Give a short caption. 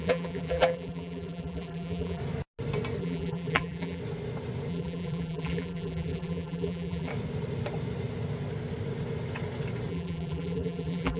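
Red scallops steaming and sizzling in a frying pan over a steady machine-like hum, with scattered light clicks of shells and utensil against the pan.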